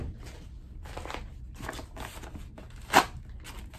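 A yellow padded mailer envelope being slit and torn open with a knife: crinkling and tearing paper, with one sharp, loud crunch about three seconds in.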